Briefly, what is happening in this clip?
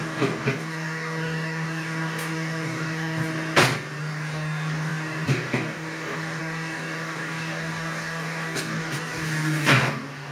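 Juiceman centrifugal juicer's electric motor running with a steady hum while fruit is pushed down the feed chute into the spinning grinding disc.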